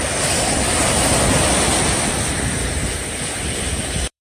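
Small waves breaking and washing up a sandy beach, with wind buffeting the microphone. The sound swells slightly about a second in and cuts off suddenly near the end.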